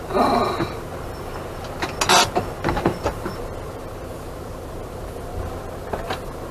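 A dog giving a few short, separate barks, the loudest about two and a half seconds in, with fainter ones around it.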